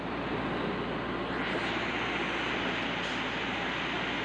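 Diesel engine of an SEM wheel loader running steadily under load as its bucket pushes a heavy wooden fishing boat down the slipway.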